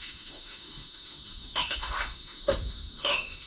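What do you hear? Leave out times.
Scattered clinks and knocks of pots and utensils.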